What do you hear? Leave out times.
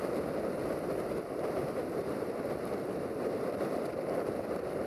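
Blizzard wind buffeting the microphone.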